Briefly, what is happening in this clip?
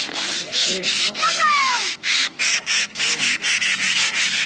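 Several people hand-sanding the fibreglass roof of a camper truck's cell with sandpaper, a dense scratchy rasp of many overlapping back-and-forth strokes. The old paint is being sanded off before the roof is repainted with a waterproof coating.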